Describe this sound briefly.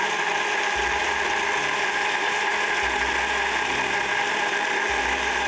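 Electric mixer grinder (mixie) running steadily at full speed, grinding pears with green tomato puree into a sauce.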